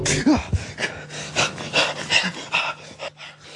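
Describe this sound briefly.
A man jolting awake and panting hard, a quick run of short, gasping breaths that trail off into a few fainter ones.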